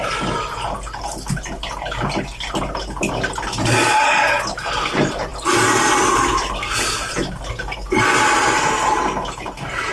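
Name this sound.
breathing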